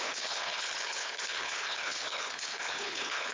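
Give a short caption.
Many marbles rolling and clicking down a plastic Duplo-block marble run.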